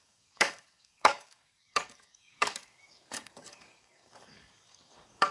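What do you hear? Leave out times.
Cold Steel SR1 Lite folding knife chopping into a wooden board.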